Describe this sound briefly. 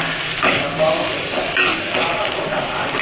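Metal spoon stirring boiled chickpeas and onions in a hot oiled kadai, scraping the pan and knocking against it a few times over a light sizzle of frying.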